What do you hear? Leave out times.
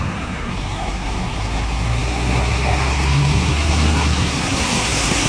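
Lorries driving slowly through floodwater over a road: a close, low diesel engine rumble, with water rushing and splashing around the wheels.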